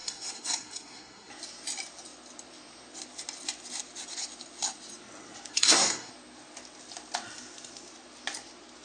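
A kitchen knife cutting and scraping out the core and seeds of a red bell pepper over a plastic cutting board, making scattered small clicks. One louder knock comes about five and a half seconds in.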